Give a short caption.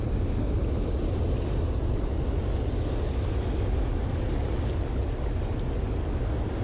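Surf breaking and washing over a rocky reef, with wind buffeting the microphone and a steady low rumble.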